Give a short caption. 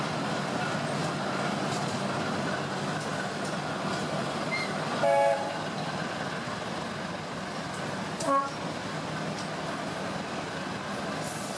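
Steady running noise of a moving train, heard through an open carriage window, with a low steady hum.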